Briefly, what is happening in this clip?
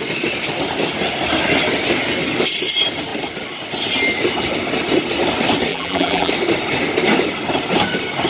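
Container freight train's wagons passing close by at speed: a steady rumble and clatter of wheels on the rails.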